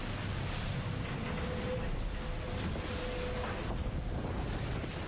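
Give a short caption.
IMOCA 60 racing yacht sailing fast: a steady rush of water and spray along the hull with heavy wind buffeting on the microphone.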